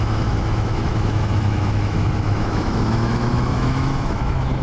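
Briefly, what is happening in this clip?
Triumph Trident 660's three-cylinder engine under way, its pitch climbing and dropping back several times as it pulls through the gears.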